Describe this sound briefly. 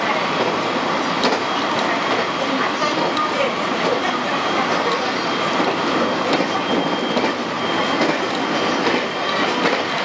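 Running noise of a JR West 223 series electric train heard from inside the driver's cab: a steady rumble of wheels on the rails.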